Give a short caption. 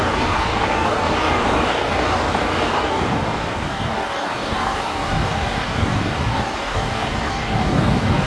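Idling engines of an ambulance and other emergency vehicles.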